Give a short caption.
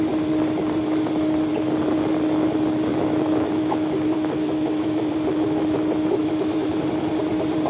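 Prusa 3D printer running.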